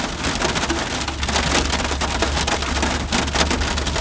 Sound effects > Natural elements and explosions
rain variations on car 2
Raining on a car, but you are inside! the car is a Peugeot 407 recorded with a pair of clippy em172 recorded on zoom F3 France, dec 2025
car, drops, field-recording, inside, rain, raindrops, raining, vehicule, water, weather